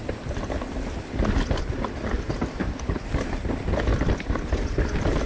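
Mountain bike descending a dirt singletrack: wind buffeting the microphone and tyres rumbling over dirt and roots, with rapid clattering and knocks from the bike over bumps.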